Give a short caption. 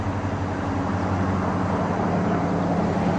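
A low, steady engine drone, like a motor vehicle nearby, builds up and holds.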